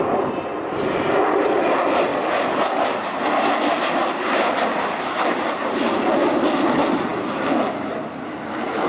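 Sukhoi Su-35 jet fighter's twin afterburning turbofan engines making loud jet noise as it manoeuvres in flight. The sound swells and eases, with a dip near the end, and has a rough crackle in the middle.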